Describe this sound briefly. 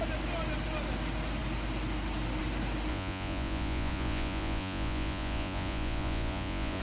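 Concrete mixer truck running steadily with its engine and drum going as it pours concrete down the chute.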